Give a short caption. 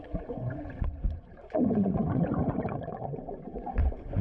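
Muffled sound recorded underwater in a swimming pool: water movement and bubbles close to the microphone.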